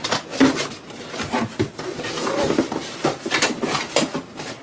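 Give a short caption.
Cardboard box being handled and opened by hand: irregular scrapes, taps and rustles of the flaps and the packing inside.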